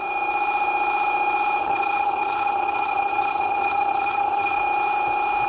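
Shinkansen platform electric warning bell starting abruptly and ringing steadily with a fast rattling flutter.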